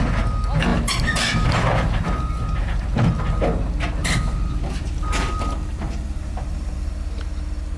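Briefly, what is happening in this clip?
Caterpillar 321D LCR excavator climbing onto a lowboy trailer: its travel alarm gives repeated short beeps while the steel tracks clank on the deck.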